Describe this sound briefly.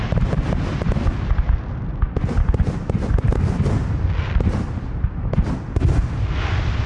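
Fireworks display: aerial shells bursting in a dense, continuous barrage of loud booms and pops over a steady low rumble.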